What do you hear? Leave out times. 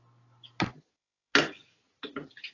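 Scattered sharp clicks and knocks, desk and microphone handling noise picked up by an open video-call microphone, over a faint low hum that comes and goes.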